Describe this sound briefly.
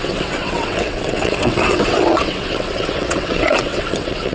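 A pot of sambar bubbling on the boil, a dense crackle of small pops.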